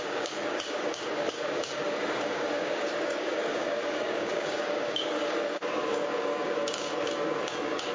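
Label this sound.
hammer on anvil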